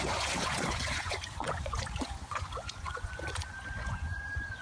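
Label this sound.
dog splashing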